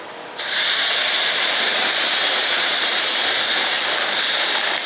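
Cordless drill running steadily with a thin twist bit boring into a plywood ring, starting about half a second in as a high-pitched hiss, with a brief dip near the end.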